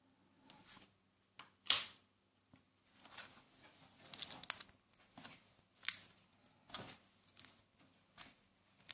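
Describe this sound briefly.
Small plastic building bricks (Lego and Mega Bloks) clicking and clattering as they are handled, set down on a wooden table and pressed together, in many short separate clicks.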